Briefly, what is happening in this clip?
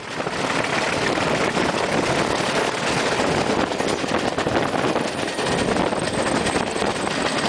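English Electric Class 40 diesel locomotive D306 working hard on an incline, heard from an open window of a coach behind it.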